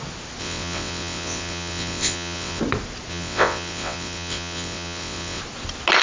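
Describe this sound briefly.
Small steel tooling handled on a workbench: scattered light metallic clicks and taps as a hex key works the set screw of a locking collar on a broach tool bar.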